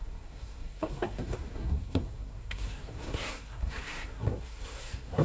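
Washing-machine inlet hose being unscrewed by hand from the wall tap through a cloth: a run of small clicks and knocks with cloth rustling.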